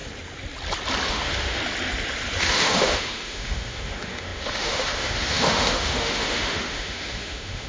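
Sea waves washing onto a beach, the surf swelling and fading every few seconds, loudest about three seconds in.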